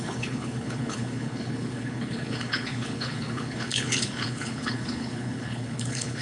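Chewing of fried chicken, then the sticky, wet tearing of sauce-drenched fried chicken pulled apart by hand, heard as scattered soft clicks and crackles over a steady low hum. The most distinct crackle comes about three and a half seconds in.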